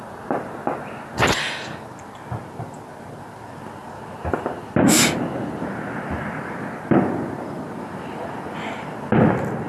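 Aerial fireworks shells bursting: several sharp bangs at uneven intervals, each trailing off in an echo, the loudest about four and a half seconds in.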